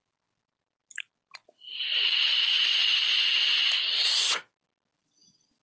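A few small clicks, then a steady hiss lasting about two and a half seconds that cuts off suddenly.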